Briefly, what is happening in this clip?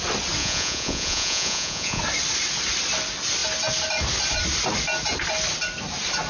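Dry hay rustling and crackling as an armful is gathered and pulled up by hand.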